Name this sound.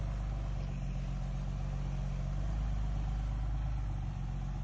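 diesel engine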